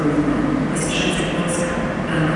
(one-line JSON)
{"title": "Wrocław, Piłsudskiego, Wrocław, Polska - Covid-19 Pandemia", "date": "2020-04-12 14:19:00", "description": "Wrocław Główny, is the largest and most important passenger train station in the city of Wrocław, in southwestern Poland. Situated at the junction of several important routes, it is the largest railway station in the Lower Silesia Voivodeship, as well as in Poland in terms of the number of passengers serviced.\nIn 2018, the station served over 21,200,000 passengers.\nThe station was built in 1855–1857, as the starting point of the Oberschlesische Eisenbahn (Upper Silesian Railway), as well as the line from Breslau to Glogau via Posen. It replaced the earlier complex of the Oberschlesischer Bahnhof (Upper Silesian Railway Station, built 1841–1842). Its designer was the royal Prussian architect Wilhelm Grapow, and in the mid-19th century, it was located near the southern outskirts of the city, as the areas to the south had not yet been urbanized.", "latitude": "51.10", "longitude": "17.04", "altitude": "122", "timezone": "Europe/Warsaw"}